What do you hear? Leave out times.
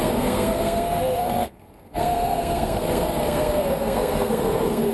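Twin NetGain Warp 11-inch DC electric motors of a converted BMW M3 race car whining under acceleration, the pitch rising, over road and tyre noise.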